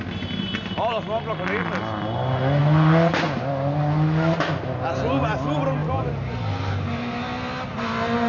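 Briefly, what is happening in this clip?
Rally car engines at racing speed, their pitch climbing and dropping again and again as the drivers shift gears and lift off and back on the throttle.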